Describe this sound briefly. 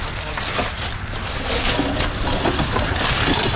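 Large cucumber leaves and vines rustling and crackling in short brushes as a hand pushes through them, over a steady low rumble.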